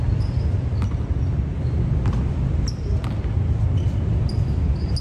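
Basketball play in a gym: a basketball bouncing on the court now and then, a few short high squeaks, over a steady low rumble of hall noise.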